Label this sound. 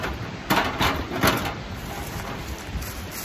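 footsteps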